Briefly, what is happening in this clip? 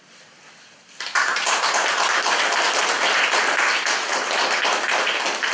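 Audience applauding.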